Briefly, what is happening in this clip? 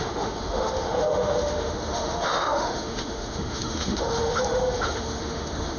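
A group of dogs at play, with scattered short dog sounds and a few brief knocks over a steady background.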